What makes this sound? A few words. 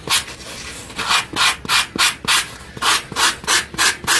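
sandpaper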